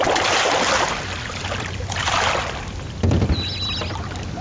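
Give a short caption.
A hooked redfish (red drum) thrashing at the water's surface beside a boat.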